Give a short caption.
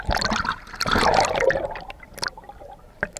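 Water heard through an action camera's waterproof housing. Muffled underwater knocks and clicks come first.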